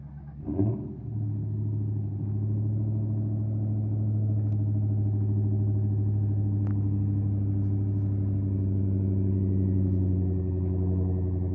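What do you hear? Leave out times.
A car engine idling steadily.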